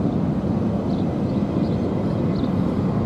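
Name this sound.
passenger train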